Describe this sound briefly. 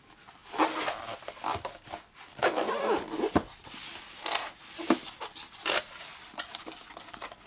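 Hands opening a cardboard product box and handling the packaging inside: irregular scraping, rustling and tapping of cardboard and paper.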